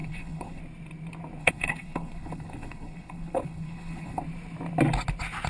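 Twin outboard motors running at a steady hum, with wind and water noise over the boat. Scattered knocks and clatter from the cockpit, the loudest at about one and a half seconds in and a cluster around five seconds in.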